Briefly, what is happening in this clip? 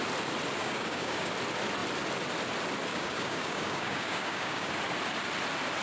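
Creek water rushing over rocks and small rapids close by, a steady, unbroken rush.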